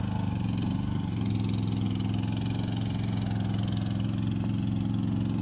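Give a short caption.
Small engine of a tracked mini excavator running steadily as it digs, its pitch shifting slightly with the load of the boom and bucket.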